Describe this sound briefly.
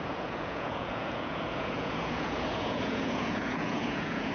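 Street traffic noise, with a vehicle passing close by.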